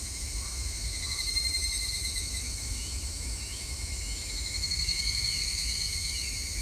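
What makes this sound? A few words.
cicada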